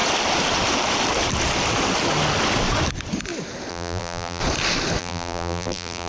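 Shallow river rushing over a gravel riffle, with wind and handling buffeting the action camera's microphone. The rush dips briefly about halfway through, and a few sharp clicks and knocks come near the end.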